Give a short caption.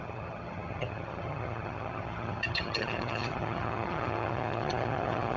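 Water heating in a small covered saucepan on a portable stove, its hiss building steadily toward a simmer over a low steady hum. A few light clinks of a glass jar.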